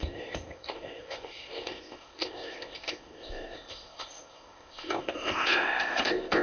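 A spanner clicking and tapping on the metal hydraulic hose fittings of an excavator swing motor as they are tightened, with a louder run of rapid clicks about five to six seconds in.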